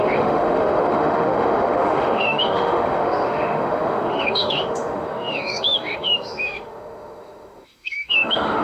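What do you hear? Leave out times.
Wind blowing steadily with small birds chirping over it, short high chirps scattered throughout, and a faint whistle rising and falling now and then.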